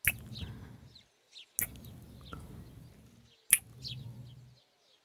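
Close-miked kisses: three sharp lip-smacks about a second and a half apart, each followed by a soft hummed "mm". Faint birds chirp in the background, plainest near the end.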